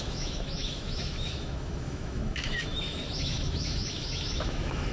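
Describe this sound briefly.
A bird calling outdoors.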